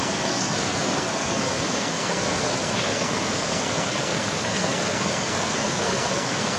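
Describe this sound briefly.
Steady rush of a fast-flowing river running over rocks.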